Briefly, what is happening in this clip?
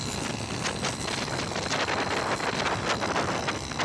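Motorcycle engine running at speed, with wind rushing over the microphone.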